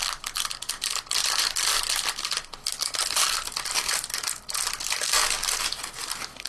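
Shiny trading-card pack wrapper crinkling and tearing as it is handled and opened by hand, in irregular flurries that die down near the end.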